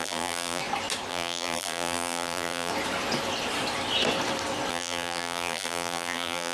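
Six sharp, separate plastic clicks, a second or two apart, as a small round LED light is pressed and worked into a hole cut in a hard plastic tackle box lid.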